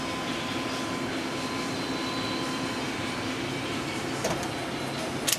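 Steady mechanical hum of a powered-up CNC Swiss lathe and its auxiliary units, with a low drone and a faint high whine. A few sharp clicks come near the end.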